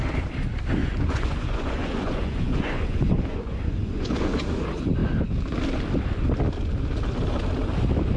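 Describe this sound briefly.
Wind rushing over the microphone on a fast mountain-bike descent, with the rumble of tyres on a dirt trail and frequent knocks and rattles from bumps.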